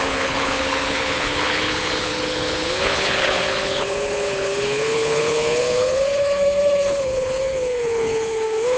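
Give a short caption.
Long-range quadcopter's brushless motors whining over a steady rush of wind, the pitch drifting with throttle.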